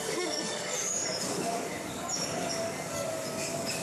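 Electric bumper cars running on the rink, with thin high squeals and a longer whining tone over a steady rumbling noise of the ride.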